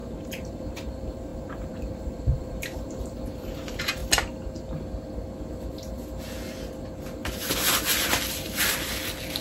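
Paper napkin rustling and crumpling as hands are wiped with it, for about three seconds in the second half. Before that come a few faint clicks of dishes moved on the table.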